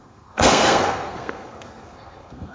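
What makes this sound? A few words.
fireworks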